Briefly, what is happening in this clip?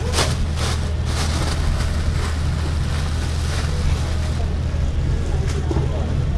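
Thin plastic bag and plastic glove rustling and crinkling as sliced boiled pork offal is scooped by hand into the bag.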